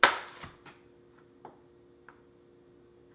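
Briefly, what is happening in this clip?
Chef's knife chopping through sweet potato and hitting the cutting board.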